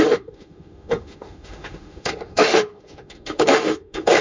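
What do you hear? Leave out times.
Cordless driver with a 3/8 socket run in about six short bursts, backing the bolts out of a riding-mower deck's metal belt covers. There are a few light clicks between the bursts.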